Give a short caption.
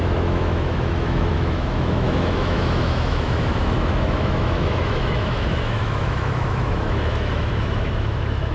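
Honda Click 125i scooter's single-cylinder four-stroke engine running steadily under way, with wind and tyre noise on a wet road.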